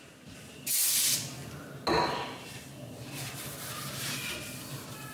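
A short hiss from an aerosol spray can about half a second in, then a sharp clink as the can is set down on the stone countertop, followed by a paper towel rubbing over a cabinet drawer front; the sound drops away abruptly near the end.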